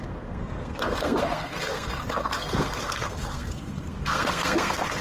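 Water splashing and churning in two bursts, about a second in and again near the end, as a hooked salmon thrashes at the surface right at the shore. A low rumble runs underneath.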